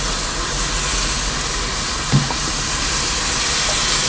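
Stew in a Dutch oven sizzling steadily, just topped up with vegetable broth.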